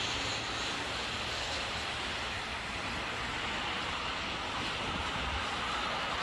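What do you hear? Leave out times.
Steady roar of a jet airliner's engines on landing approach, mixed with road traffic noise.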